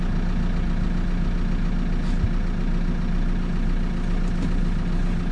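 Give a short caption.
Backhoe loader's diesel engine idling steadily, heard from inside the cab.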